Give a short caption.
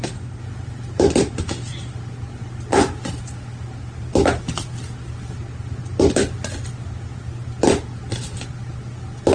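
A plastic highlighter repeatedly flipped onto a hardcover book.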